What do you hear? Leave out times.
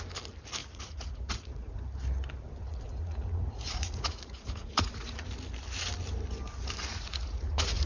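Close, irregular scraping, crunching and rustling of fingers and a small hand cultivator working dry, leaf-strewn garden soil while planting stem cuttings, with a few sharper clicks.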